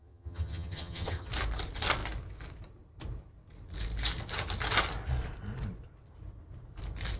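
Foil wrappers of Bowman University Chrome basketball hobby packs crinkling in several bursts as the packs are handled and one is torn open by hand.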